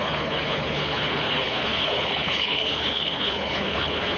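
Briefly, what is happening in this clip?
Road traffic: heavily loaded diesel trucks, a UD Quester among them, and buses driving past with motorcycles, their engines running steadily.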